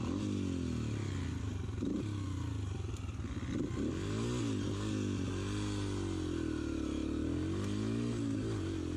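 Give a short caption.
Yamaha TT-R125 dirt bike's four-stroke single-cylinder engine under way, its pitch climbing and dropping again and again as it is run up through the gears.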